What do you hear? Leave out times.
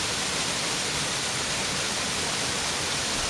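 Small creek waterfall, partly iced over, rushing steadily as water pours over an icy rock ledge.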